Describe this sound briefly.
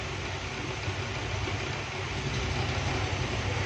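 Steady low rumble with an even hiss of background noise.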